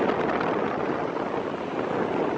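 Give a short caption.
Steady wind and rough sea noise with a diesel locomotive running as it hauls a passenger train across the sea bridge.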